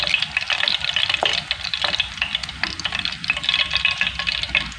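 Oil crackling steadily as coconut-coated beef satay skewers deep-fry on a very low flame, with a few sharper clicks as they are lifted out with metal tongs.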